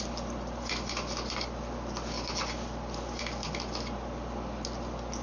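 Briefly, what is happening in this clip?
African grey parrot picking at mango in a plastic food cup: a scatter of light beak clicks, taps and scratches over a steady low hum.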